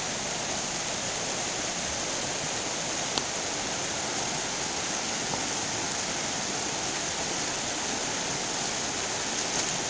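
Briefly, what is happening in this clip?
Shallow rocky stream rushing steadily over stones.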